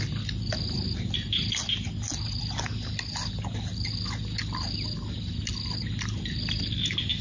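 Scattered crunches and clicks of someone eating and handling raw rice-field crab and tamarind pods with their fingers. Behind them run a steady low rumble and a high insect trill that pulses on and off about once a second.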